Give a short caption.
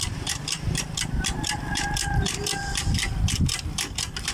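Hand pump being worked steadily.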